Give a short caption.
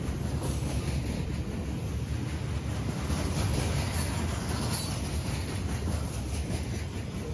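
A train rolling past close by: a loud, steady rumble and rattle of its wheels on the rails.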